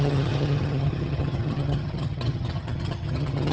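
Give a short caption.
Harley-Davidson Forty-Eight's air-cooled V-twin running on a free-flow exhaust, a steady low lumpy idle.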